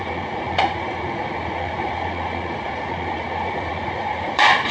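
Steady low background hum and hiss, with a light tick about a second in. Near the end comes a sharp clatter of a metal pot being handled on the countertop.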